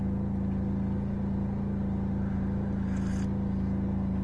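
A steady low mechanical hum, even in pitch and level throughout. About three seconds in there is a short hiss, a sip from an enamel mug.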